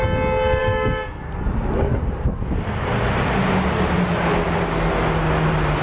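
A car horn sounds one steady note for about a second and a half near the start. Then the Porsche 918 Spyder's V8 engine runs loud in a road tunnel as the car drives past under acceleration.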